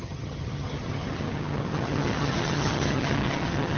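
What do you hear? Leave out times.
Freight train cars rolling past close by, steel wheels clattering over the rails in a steady rumble, with short high-pitched wheel squeals a few times.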